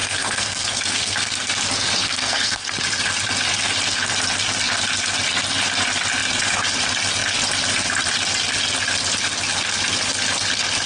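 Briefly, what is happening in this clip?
Bone-in beef short ribs deep-frying in a pot of hot oil: a steady, dense sizzling hiss.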